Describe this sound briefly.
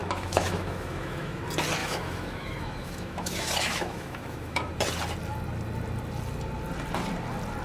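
Metal spoon scraping and clinking against a stainless steel pot as cooked rice is stirred into tomato masala. The scrapes come at irregular intervals, with a couple of sharper knocks of spoon on pot.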